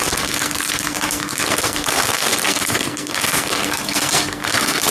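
Clear plastic bags crinkling as hands handle and shift bagged plastic model-kit runners, an uneven crackle that comes and goes.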